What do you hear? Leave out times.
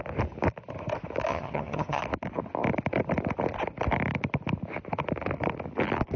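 Handling noise on a phone's microphone: dense, irregular rustling, scraping and knocking as the phone is gripped and moved about.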